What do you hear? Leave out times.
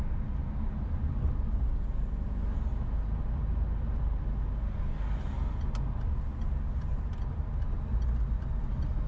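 Car driving through city traffic: a steady low engine and road rumble.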